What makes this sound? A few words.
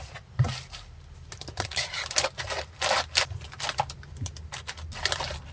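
lint roller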